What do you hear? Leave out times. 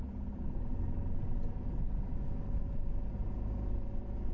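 Cabin noise of a city bus under way.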